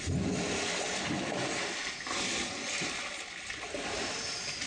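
Bull African elephants splashing and sloshing water in a waterhole, with a loud surge of splashing just after the start and another about two seconds in.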